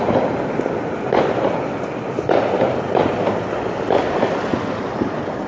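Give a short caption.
Fireworks going off.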